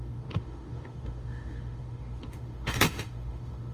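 A steady low hum with a small click about half a second in and a single sharp clack about three seconds in: objects being handled and set down at a metal patio table.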